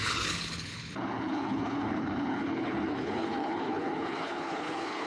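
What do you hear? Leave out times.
Dirt late model race cars' V8 engines.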